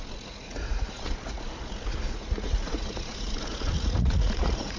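Mountain bike rolling over a rocky dirt and slickrock trail: a steady low rumble of tyres with rattle and small knocks. A louder low thump comes about four seconds in as the bike rolls onto bare rock.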